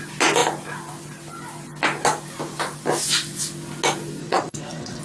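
Spatula stirring a thick milk-and-cornstarch cream with crushed Oreo biscuits in a glass bowl. It gives a handful of soft, irregular scrapes and knocks against the bowl.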